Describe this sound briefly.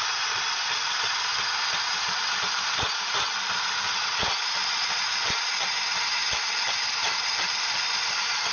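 DeWALT DCS371 20V cordless compact bandsaw running at its single fixed speed while cutting through a rusty, painted steel plate: a steady, high-pitched hiss of blade on metal.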